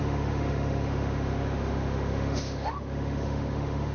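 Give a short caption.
Four-wheeler (ATV) engine running at a steady speed while it is ridden across a grass pasture.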